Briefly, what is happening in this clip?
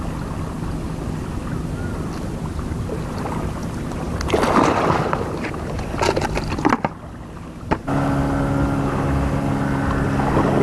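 Wind buffeting the microphone with a few short handling knocks and rustles.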